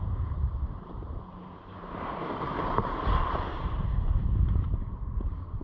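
Wind buffeting an action camera's microphone while skiing downhill, with the hiss and scrape of skis on snow, louder for a couple of seconds about halfway through.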